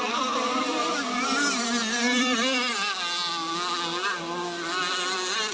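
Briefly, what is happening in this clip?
Engines of several radio-controlled racing powerboats buzzing at high revs together, their pitches wavering up and down as they run the course.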